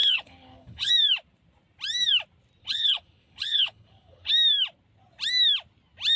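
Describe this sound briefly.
A newborn kitten meowing over and over, calling for its mother.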